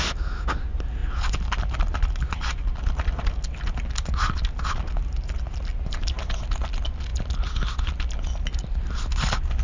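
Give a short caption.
A person eating close to the microphone: irregular chewing and biting with small crunches and clicks, over a steady low hum.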